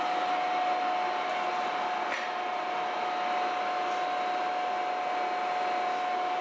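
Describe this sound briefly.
Dainichi DLG-8 engine lathe running without cutting, giving a steady whine.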